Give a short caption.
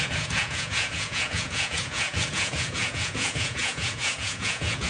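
A sanding block rubbed back and forth along the black-coated steel scabbard of a Mauser 98K bayonet, in quick, even strokes, sanding down its finish.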